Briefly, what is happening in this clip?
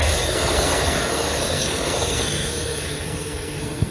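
Amtrak Empire Builder passenger train passing at speed.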